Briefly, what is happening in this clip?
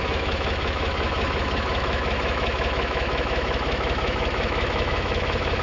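Fendt Farmer 307 LSA tractor's four-cylinder diesel engine running steadily as the tractor drives slowly.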